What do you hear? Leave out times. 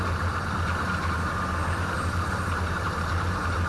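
Heavy drilling rig running steadily, a constant loud engine drone with no change in pitch.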